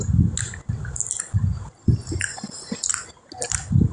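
Chewing and wet mouth sounds of someone eating chickpea rice pulao and okra curry by hand, with several short, sharp smacks or clicks between the chews.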